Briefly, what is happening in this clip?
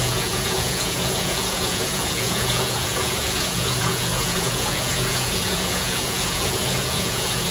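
Bathtub filling with water: a steady, unbroken rush of running water into the tub.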